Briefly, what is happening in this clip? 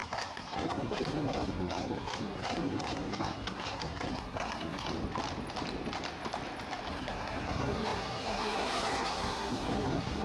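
Shod hooves of carriage horses drawing a landau, clip-clopping on the road in a quick, steady patter of many overlapping strikes.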